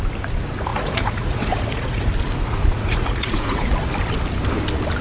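Canoe being paddled on calm water: faint water sounds from the paddle with a few small knocks, over a low steady rumble.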